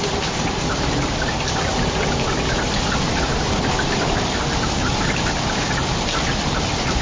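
Heavy rain pattering steadily on surfaces, with many small ticks of drops striking.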